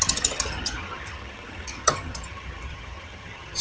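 Computer keyboard typing: scattered key clicks, a quick run at the start and a few more about two seconds in, with a short hiss near the end.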